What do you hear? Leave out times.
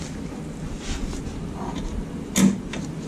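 Gloved hands handling a loom-wrapped wiring harness, with rustling and small clicks.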